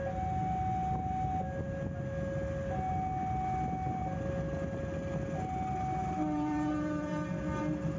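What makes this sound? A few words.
level crossing alarm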